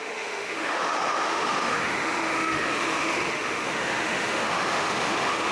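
Handheld hair dryer blowing steadily, getting louder about half a second in, with a round bristle brush being pulled through the hair.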